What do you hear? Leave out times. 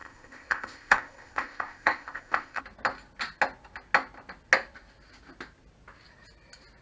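A hand screwdriver turning the short screws of a Tacx Flux smart trainer's plastic housing cover.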